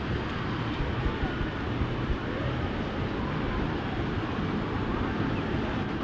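Ocean surf breaking on the beach as a steady wash of noise, with faint distant voices of people in the water.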